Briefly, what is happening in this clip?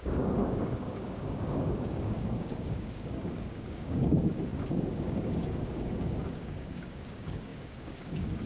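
Thunderstorm: steady rain falling.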